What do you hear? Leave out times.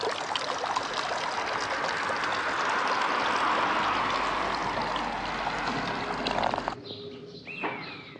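Water streaming from the two spouts of a village fountain and splashing into its stone basin: a steady rushing splash that grows louder.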